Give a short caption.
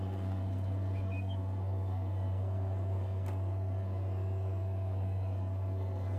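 Bobcat MT85 mini track loader's diesel engine running steadily under work, with a constant low hum.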